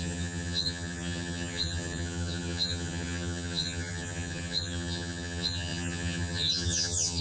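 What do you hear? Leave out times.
Wild bush ambience.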